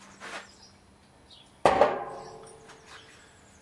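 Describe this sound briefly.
Metal knocks and clanks as a metal gas can is handled and put aside after refuelling a lawn mower.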